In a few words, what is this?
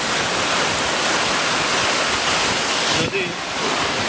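ocean surf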